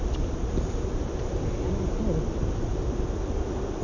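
Steady low rumble of wind buffeting an outdoor microphone, with a faint tick about a third of a second in.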